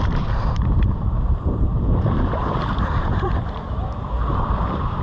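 Raft sliding through water on a halfpipe waterslide: water rushing and splashing against the raft and over the camera, with heavy wind rumble on the moving microphone and a few sharp water hits about half a second in.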